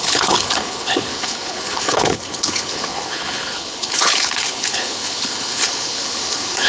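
Split birch firewood logs being set down and stacked in a woodpile: hollow wooden clunks and knocks at irregular intervals, the loudest about one and a half and three and a half seconds in.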